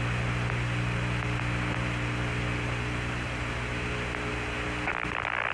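Apollo-era space-to-ground radio channel between transmissions: a steady hum and hiss with a few faint clicks, then about five seconds in a loud burst of radio static lasting about a second.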